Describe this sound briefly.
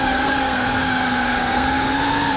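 FPV quadcopter's brushless motors and propellers whining steadily, picked up close by the camera on the drone.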